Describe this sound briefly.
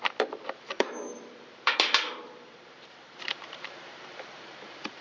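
Metal clicks and knocks of a socket wrench working the bar-cover nuts loose on an Echo CS-355T chainsaw, with the saw's plastic housing being handled.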